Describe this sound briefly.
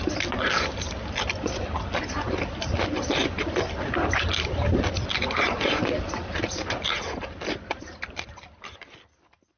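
Close-miked chewing and mouth sounds of someone eating mutton curry with rice.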